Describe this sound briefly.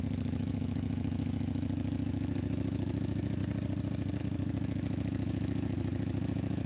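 Ducati Streetfighter V4's V4 engine idling steadily through a newly fitted Termignoni full exhaust.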